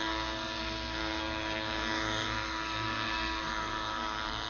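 Electric hair clipper with a number 3 guard running with a steady, even hum.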